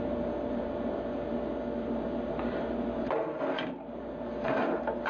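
Plastic parts of a small electric air horn compressor being handled on a wooden table: a sharp click about three seconds in, a few lighter knocks, then a brief clatter near the end as pieces are set down and the motor is picked up.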